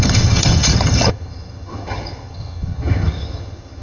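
Squash ball being played in a rally: two sharp knocks close together, under a second in, over faint hall noise. After about a second and a half the sound cuts out to silence.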